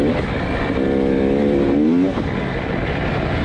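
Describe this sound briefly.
300 cc two-stroke enduro motorcycle engine under way off-road, its pitch rising and falling over and over as the throttle is opened and closed and gears change, with a few brief drops where the throttle is shut off.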